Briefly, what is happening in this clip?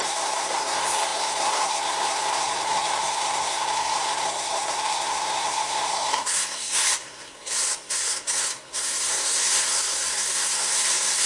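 Airbrush spraying.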